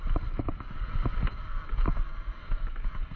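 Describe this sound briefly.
Talaria Sting electric dirt bike ridden on a rough dirt trail: a steady whine from the electric motor and chain drive over a low wind rumble on the microphone, with frequent clicks and knocks as the bike rattles over bumps.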